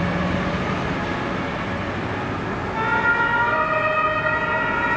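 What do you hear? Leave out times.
Ambulance pulling away with engine and traffic noise.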